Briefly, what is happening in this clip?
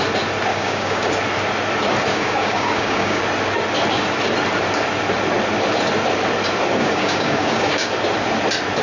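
Steady running noise from inside a moving Kominato Railway diesel railcar, with the wheels clicking over rail joints.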